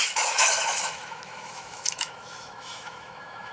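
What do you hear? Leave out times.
Movie gunfight soundtrack heard through a portable DVD player's small built-in speakers: a run of sharp gunshots and crashing impacts, thin and tinny with no bass.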